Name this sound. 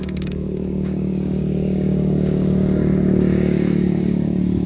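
motorcycle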